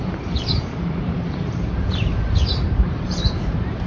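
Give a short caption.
A small bird chirping repeatedly.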